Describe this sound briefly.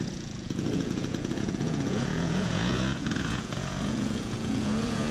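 Off-road motorcycle engine running and revving unevenly.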